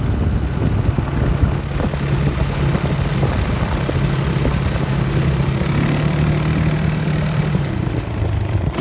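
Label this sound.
quad bike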